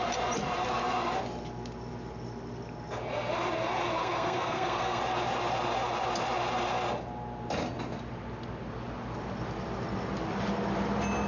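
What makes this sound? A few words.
vending machine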